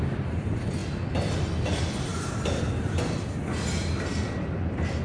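Norfolk Southern double-stack intermodal train rolling past: a steady low rumble of steel wheels on the rails, with scattered metallic clanks from the well cars.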